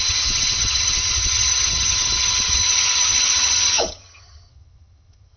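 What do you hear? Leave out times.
Pneumatic air ratchet running steadily with a hiss of exhaust air, spinning out a motorcycle's rear wheel bolts.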